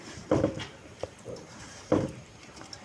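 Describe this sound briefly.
Fingers pressing and mashing a chopped green-chilli mixture against a steel plate by hand.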